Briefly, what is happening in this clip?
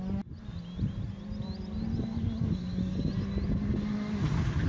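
A World Rally Car's engine is driven hard on a gravel stage: it revs up through the gears with quick repeated upshifts.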